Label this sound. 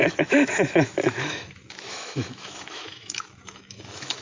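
voice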